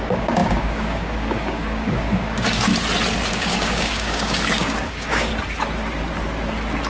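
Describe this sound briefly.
Liquid STPP solution poured from a plastic jug into a plastic bucket of soap mixture, splashing into it in two pours.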